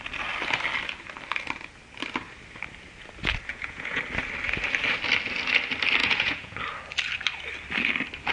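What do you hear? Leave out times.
Close crunching and crinkling of a person eating a snack right at the microphone, with many small clicks.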